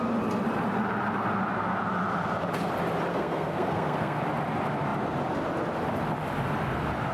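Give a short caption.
Fire truck siren wailing over engine and road noise.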